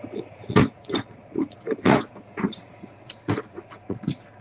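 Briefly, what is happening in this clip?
Cardboard box being handled and opened by hand: irregular taps, knocks and scrapes of cardboard and packaging, a few of them sharp and loud, over a faint steady hum.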